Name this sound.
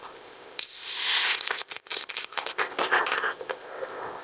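rifle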